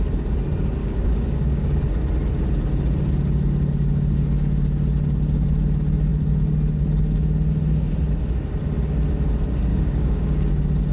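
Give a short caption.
A car driving along: a steady low engine and road drone that dips briefly a few times.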